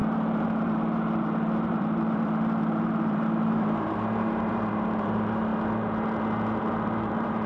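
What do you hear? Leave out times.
Road reclaimer / soil stabilizer's diesel engine running steadily under load while its rotor grinds and mixes the roadbed soil: a loud continuous drone with a rhythmic low throb.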